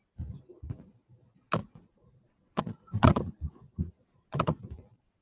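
Irregular clicks and taps from a computer mouse and keyboard, with the loudest knock a little past the middle.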